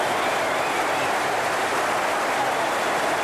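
Football stadium crowd cheering after a goal, a steady wall of crowd noise.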